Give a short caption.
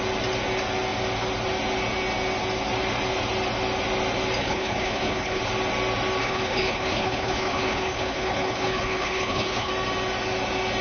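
Four-sided wood planer (moulder) running steadily in a workshop, a constant machine hum and whine with no change in pitch or level.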